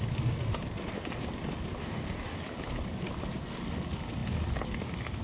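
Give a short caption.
Diamondback Atroz 3 mountain bike rolling fast down a dirt singletrack: steady tyre and wind rumble on the camera microphone, with scattered short ticks and rattles from the bike.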